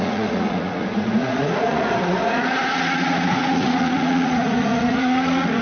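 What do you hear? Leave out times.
Formula One car engine running on track at high revs.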